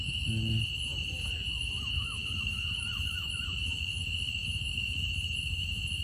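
Night insects, crickets, chirring in a steady high-pitched chorus. A faint wavering call, rising and falling about eight times, sounds over it from about one to three and a half seconds in.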